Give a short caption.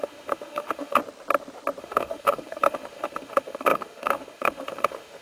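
Muffled underwater noise picked up through a camera housing, full of irregular clicks and knocks.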